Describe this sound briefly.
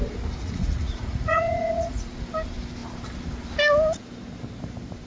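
Orange tabby cat meowing.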